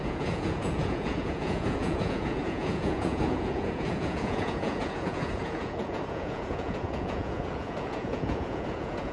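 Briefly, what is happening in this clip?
R188 subway train running on elevated steel track, wheels clattering over the rails in a steady rumble.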